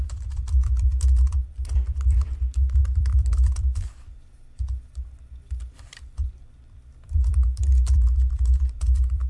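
Typing on a computer keyboard: rapid key clicks with dull thumps under them. It stops for about three seconds midway, then the typing starts again.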